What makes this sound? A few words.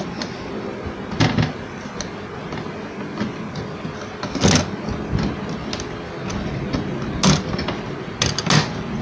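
photo frame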